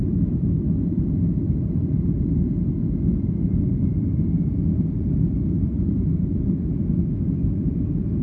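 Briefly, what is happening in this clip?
Boeing 757-300 cabin noise during the takeoff roll, heard inside the cabin: a loud, steady rumble from the engines and from the wheels on the runway.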